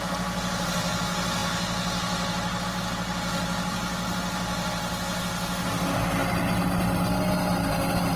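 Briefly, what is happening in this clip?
Subcompact tractor engine running steadily while driving a PTO-driven flail mower cutting grass.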